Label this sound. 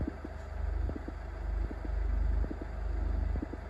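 rumble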